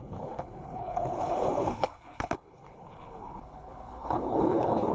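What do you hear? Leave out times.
Skateboard wheels rolling on rough concrete in several runs, with a few sharp clacks of the board striking the ground between them.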